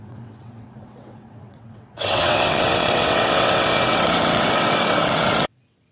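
Chainsaw running at high revs for about three and a half seconds, starting and cutting off abruptly, after a faint low hum that fades out.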